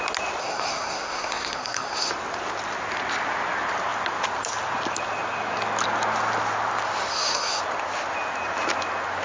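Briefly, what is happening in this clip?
Wooded trail ambience.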